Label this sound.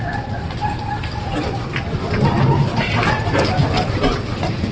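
bird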